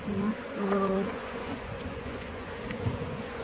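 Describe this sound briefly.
Honeybees buzzing steadily around an open hive.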